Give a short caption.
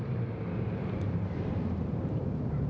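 BMW E90 M3's V8 through a Laptorr aftermarket exhaust: engine pitch falls and settles.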